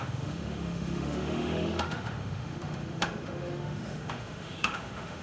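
A metal ladle clinks sharply against large aluminium pots and plates about four times while curry is served, over a motor vehicle engine passing in the first couple of seconds and background voices.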